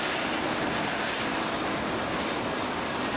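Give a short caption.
PE protective film coating machine running: a loud, steady mechanical din of rollers and drives with a continuous hiss.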